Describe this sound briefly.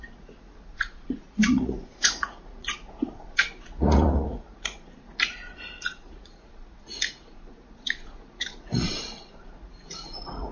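Irregular short clicks and taps close to the microphone, with a few soft thuds.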